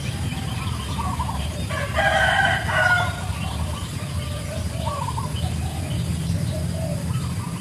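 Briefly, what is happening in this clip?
Outdoor ambience of many short chirping animal calls over a steady low hum.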